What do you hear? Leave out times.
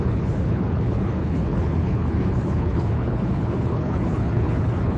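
Steady deep rumble of a jet airliner cabin in flight: engine and airflow noise, even throughout.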